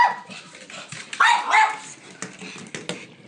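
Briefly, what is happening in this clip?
A pug barking in quick pairs, about ten short barks in all, with sharp clicks between them, while she plays with a battery-operated Weasel Ball.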